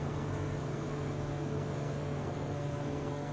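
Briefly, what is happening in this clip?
Powder-coating booth machinery running steadily: a loud, constant hum over a rushing noise.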